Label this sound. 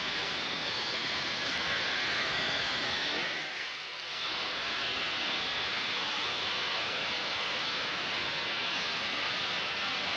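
steam locomotive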